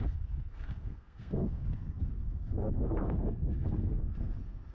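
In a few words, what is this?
footsteps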